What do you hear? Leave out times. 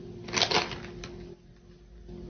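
Plastic spoon and container handled while serving grated cheese.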